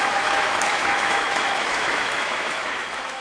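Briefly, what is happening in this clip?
Audience applauding, breaking out suddenly and holding steady.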